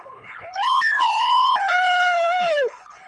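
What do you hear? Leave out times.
Sled dogs howling.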